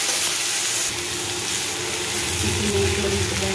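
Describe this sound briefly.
Potato pieces sizzling steadily in hot oil in a metal kadai, stirred and scraped with a flat metal spatula.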